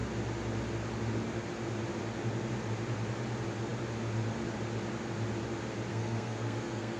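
Steady hiss with a low, even hum underneath, unchanging throughout.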